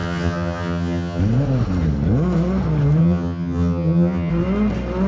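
Ford Escort Mk2 rally car's engine revving hard as it accelerates out of a loose gravel corner: the pitch climbs, drops sharply about two seconds in, then rises again in steps through the gear changes.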